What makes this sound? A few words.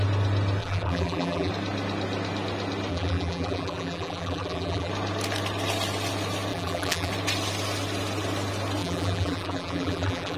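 meat grinder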